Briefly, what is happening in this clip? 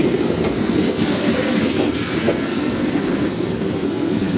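Kintetsu 16000 series limited express electric train running slowly into the station past close by, its wheels clicking over rail joints.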